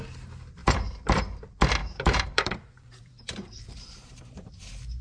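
A quick run of about six sharp knocks and thuds from a fuel-system fitting under the car being pushed and knocked by hand to seat it fully. The knocks start about half a second in and last about two seconds, and a couple of fainter knocks follow.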